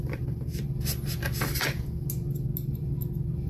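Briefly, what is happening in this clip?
Scattered small metallic clicks and taps from a folding knife and a small Torx driver being handled while working at a stubborn T9 screw.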